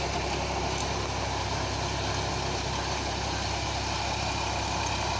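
Sonalika tractor's diesel engine running steadily as it drives a rotary tiller through the soil.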